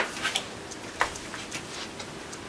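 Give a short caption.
A few faint, light ticks and clicks at irregular intervals over low room hiss.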